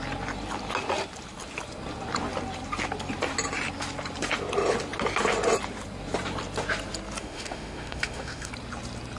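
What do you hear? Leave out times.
People eating a meal of boiled chicken: quiet chewing and crunching, with scattered small clicks and knocks.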